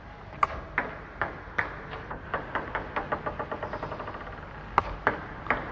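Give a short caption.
Table tennis balls clicking sharply off the paddle and table as forehand backspin serves are played, one after another. Several runs of quickening bounces come as balls settle on the table.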